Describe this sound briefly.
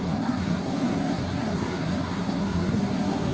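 Hitachi hydraulic excavator's diesel engine running steadily while it loads sand into a dump truck.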